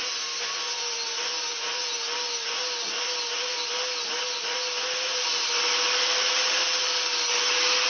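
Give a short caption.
Handheld angle grinder grinding a steel seax blade made from an old farrier's rasp.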